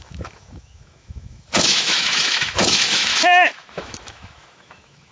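Two rifle shots about a second apart, the first trailing off in a long rolling echo across the valley. Shortly after the second shot, a single short call of "Hit!" confirms a hit on the distant steel target.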